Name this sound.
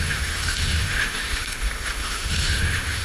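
kayak paddling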